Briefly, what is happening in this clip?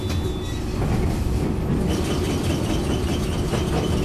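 Bombardier Flexity Outlook C low-floor tram running, heard from inside the passenger car: steady rumble of wheels on rail with a steady hum.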